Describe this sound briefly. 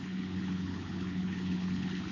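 Diesel engines of a tracked rice transporter and a Kubota DC70 combine harvester running steadily under load in a muddy paddy.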